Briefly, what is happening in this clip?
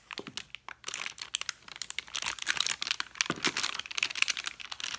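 Foil anti-static bag crinkling as it is handled: a dense, irregular run of crackles.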